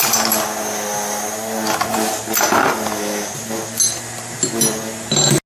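Steel clamps and T-bolts clinking and knocking against each other in a plastic tub as a hand sorts through them, in a few irregular bursts, over a steady low hum. The sound cuts off suddenly near the end.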